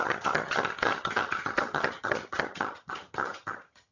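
A few people clapping their hands in a small room, a quick run of claps that thins out and stops near the end.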